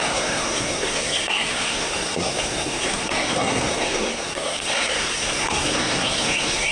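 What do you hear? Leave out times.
Outdoor ambience of birds and fowl calling.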